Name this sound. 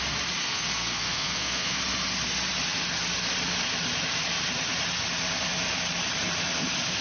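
race car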